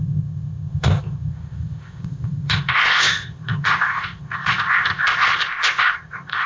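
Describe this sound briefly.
Small neodymium magnetic balls clicking and snapping together.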